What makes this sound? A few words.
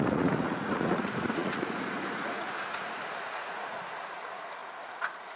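wind noise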